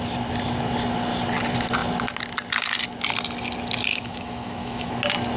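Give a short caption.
Brown eggshell being pulled apart and crackling, with clicks of shell against a ceramic bowl.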